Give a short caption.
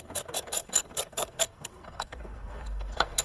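Socket ratchet clicking in quick runs with short pauses, working a brake line fitting loose from the proportioning valve.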